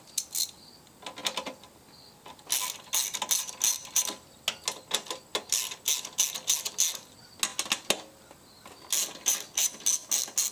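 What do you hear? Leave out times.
Socket ratchet clicking as it turns the gas-tank bolts out of a lawnmower engine.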